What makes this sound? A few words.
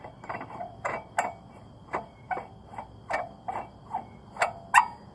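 clicks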